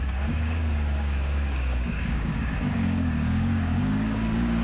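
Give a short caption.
Turbocharged Yamaha YXZ1000R side-by-side's three-cylinder engine running hard, heard from the cockpit, its revs rising and falling with the throttle.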